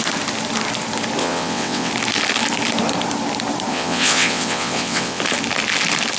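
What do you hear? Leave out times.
Thin clear plastic packaging crinkling in repeated bursts as hands squeeze and handle a squishy toy inside its bag and wrapper.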